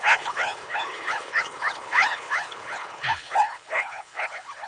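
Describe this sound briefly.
A team of Alaskan husky sled dogs yipping and yelping in an excited chorus, many short high calls overlapping.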